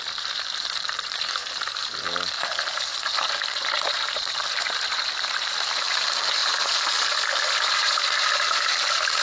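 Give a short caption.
Pieces of fish frying in hot cooking oil.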